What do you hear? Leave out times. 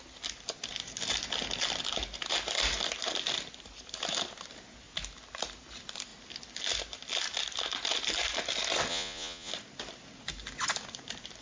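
Foil trading-card pack wrappers being torn open and crinkled by hand, with the cards handled between packs: repeated bouts of crackling, crinkling and tearing with short pauses between.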